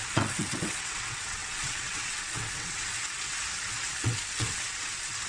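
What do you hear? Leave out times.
Minced meat frying in oil in a non-stick pan, a steady sizzle now that its cooking water has dried off, while a wooden spatula stirs in the ground spices, knocking and scraping against the pan now and then.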